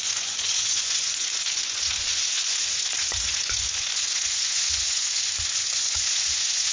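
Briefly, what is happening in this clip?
Pork belly and pork rib meat sizzling steadily as it fries.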